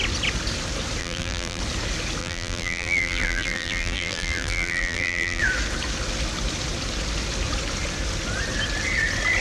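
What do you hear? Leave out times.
Garden pond water splashing and rushing steadily.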